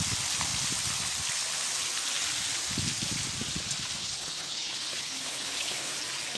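Steady rushing noise like running water, easing slightly over the last few seconds, with low rumbling bumps in the first second and again about three seconds in.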